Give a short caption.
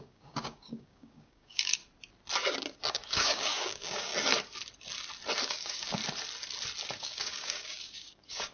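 Close-up packaging sounds as a small cardboard box is opened: a snap-off utility knife cutting and scraping through the box's seal, packaging tearing and crinkling in long stretches, and many sharp taps and clicks as the box and its contents are handled.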